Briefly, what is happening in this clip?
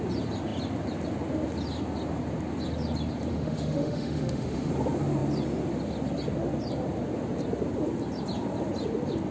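A flock of feral pigeons feeding: wings flapping and cooing over a steady low rumble of background noise, with many short, high chirps scattered throughout.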